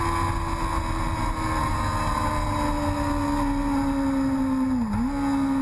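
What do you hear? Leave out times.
Racing motorcycle engine running hard on a track, with wind rush on the onboard microphone. The engine pitch sinks slowly, climbs as the bike accelerates, and drops in steps at a few quick gear changes.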